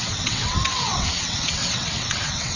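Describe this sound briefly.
Aerosol spray paint can spraying.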